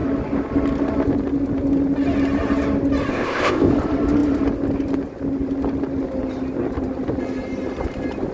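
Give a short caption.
A motor vehicle's engine running steadily under way, with a continuous hum over road rumble.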